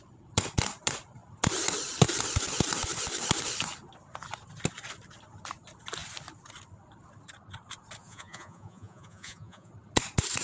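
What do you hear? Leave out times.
A used starter motor bench-tested off jumper cables: sharp clicks and snaps as the clamps and wire touch the terminals.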